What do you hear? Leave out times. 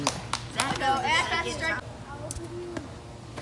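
Children's voices talking and calling out in the background, with a few scattered sharp clicks and taps.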